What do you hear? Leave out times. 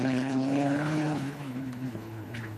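Rally-prepared VW Golf's engine revving hard on a loose dirt stage, its pitch climbing and dropping again and again with gear changes, with tyre and gravel noise under it.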